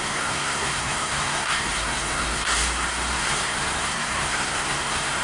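Spoon and fork clinking sharply against a plate twice, about one and a half and two and a half seconds in, with a lighter clink shortly after, over a steady hiss.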